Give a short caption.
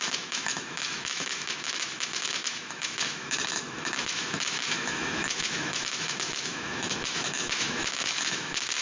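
Black Cat Kaboodle fountain firework burning: it crackles.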